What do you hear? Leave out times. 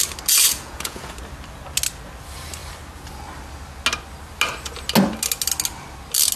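Hand ratchet wrench clicking as it backs out the shifter's 3/8-inch mounting bolts.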